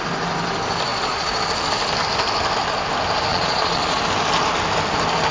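OO gauge model trains, including a Heljan Class 52 diesel, running on the layout's track: a faint, steady whir of motors and wheels on rails that slowly grows louder.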